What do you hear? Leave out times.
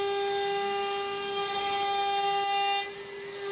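CNC router spindle whining steadily at one high pitch as its V-bit carves grooves into a wooden door panel.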